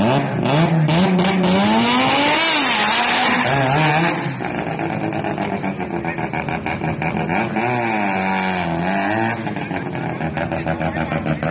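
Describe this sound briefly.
Turbocharged rotary engine of a Mazda RX-7 FC, blipped up and down several times and held at a steady, pulsing idle in between.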